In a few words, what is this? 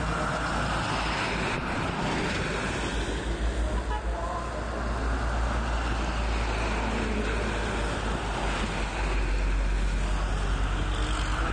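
truck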